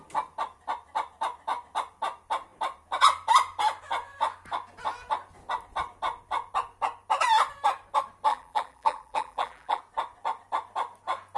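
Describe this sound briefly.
Domestic hens clucking in a fast, steady run.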